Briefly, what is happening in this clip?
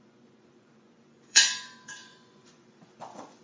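Center punch marking hole locations on the steel top of a lathe stand.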